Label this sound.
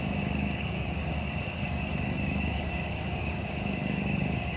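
cat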